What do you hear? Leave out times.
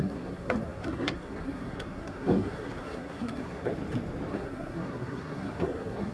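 Water lapping and slapping against an aluminum boat hull.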